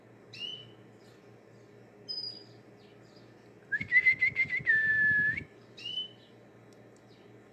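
Cockatiel whistling: a short falling note about half a second in, a brief high note, then a longer warbling whistle that settles into a held note, and one more short call near the end.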